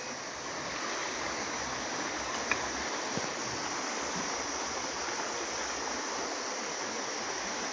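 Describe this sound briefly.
Steady rushing of flowing water from a stream at a waterfall, with a few short clicks scattered through it.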